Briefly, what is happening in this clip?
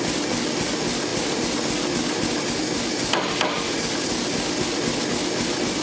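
Steady roar of a gas forge burner.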